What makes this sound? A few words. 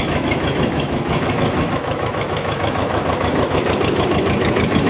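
tractor engine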